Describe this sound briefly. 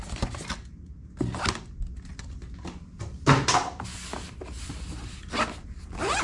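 GoPro Hero10 Black box and packaging being opened and handled: irregular rustling, tearing and scraping of plastic and cardboard, broken by sharp thunks of things knocked or set down on a desk.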